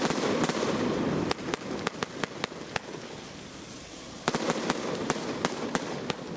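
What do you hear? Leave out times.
Absolute Fireworks 'Essential 49' multi-shot firework cake firing its shots in sequence. There are many sharp reports in quick runs as shots launch and burst.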